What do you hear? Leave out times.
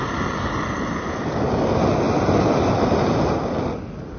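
Small screw-on gas canister stove burning at full flame under a mug of water, a steady rushing roar, with wind buffeting the microphone.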